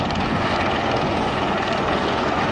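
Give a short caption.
Firefighting helicopter hovering low, its rotor and turbine running in a loud, steady chop.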